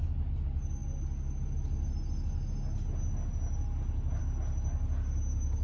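A moving bus heard from inside its cabin: its engine and running gear make a steady low rumble. A faint, high, steady whine joins it about a second in.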